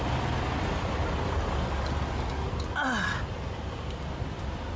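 Steady low rumble of an idling semi truck, and about three seconds in a short falling sigh from a person climbing up into the cab.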